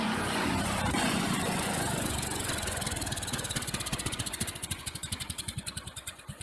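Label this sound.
tractor engine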